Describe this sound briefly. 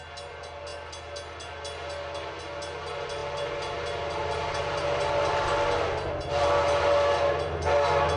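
Amtrak F59PHI locomotive's Nathan K5LA five-chime horn sounding the crossing pattern (long, long, short, long) over ringing crossing bells, growing louder as the train approaches.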